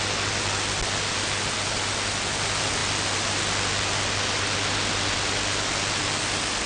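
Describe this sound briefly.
Steady shortwave static from a FlexRadio FLEX-3000 software-defined receiver tuned around 13.9 MHz, with no station coming through, only band noise. A faint low hum sits under the hiss.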